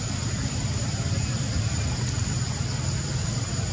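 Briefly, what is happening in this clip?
Steady outdoor background: a continuous low rumble, with an even hiss and a thin, steady high whine over it.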